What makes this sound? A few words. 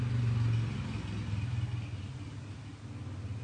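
vehicle engine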